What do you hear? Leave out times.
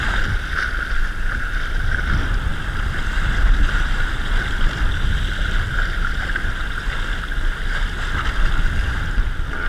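Water rushing along the hull of an RS100 sailing dinghy under way, with wind rumbling on the camera microphone.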